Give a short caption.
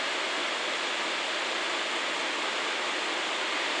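A steady, even hiss that does not change, with no distinct events in it.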